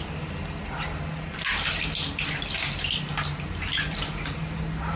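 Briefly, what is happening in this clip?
Hand-scooped water splashing onto a baby monkey's fur and dripping off onto a tiled floor.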